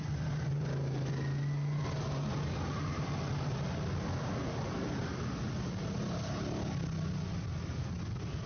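A motor engine droning steadily in a low hum, loudest in the first couple of seconds and easing off after.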